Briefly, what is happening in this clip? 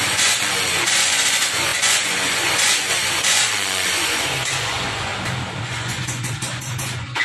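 Two-stroke Yamaha F1ZR motorcycle engine through an aftermarket racing exhaust, its throttle blipped over and over.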